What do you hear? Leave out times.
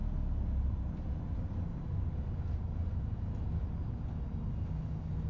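ADL Enviro350H bus engine running under way, heard from inside the saloon, its pitch rising and falling with road speed; the uploader calls it an unhealthy engine.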